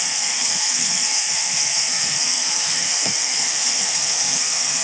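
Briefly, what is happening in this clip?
Sawmill band saw running with a steady high hiss as its blade cuts through a raw log.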